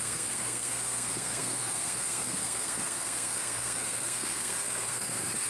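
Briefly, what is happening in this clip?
Steady low drone of a Carver motor yacht's engines while the boat is under way, with uneven rumbling over it.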